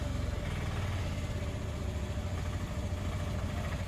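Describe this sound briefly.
Auto-rickshaw engine running steadily with a loud, low drone.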